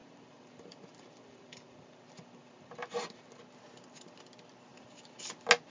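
X-Acto craft knife cutting through sticker paper by hand: two short, faint rasping strokes about 3 and 5.3 seconds in, with light taps of the paper between them.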